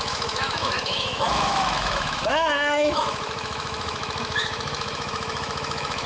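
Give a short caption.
A small motor scooter engine idling.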